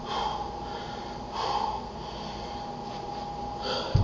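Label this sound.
breathing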